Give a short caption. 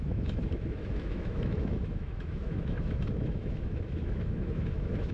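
Wind buffeting the microphone of a bicycle-mounted action camera while riding, over a steady low road rumble.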